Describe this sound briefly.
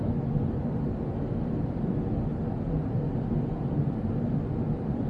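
Jet airliner cabin noise at cruise: the engines and rushing air heard from inside the cabin as a steady, even low drone.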